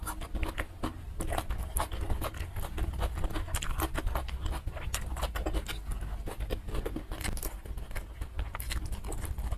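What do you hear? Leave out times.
Close-miked chewing: a mouthful of raw leafy greens crunched and chewed, with a dense, irregular run of wet mouth clicks and smacks. A steady low hum lies underneath.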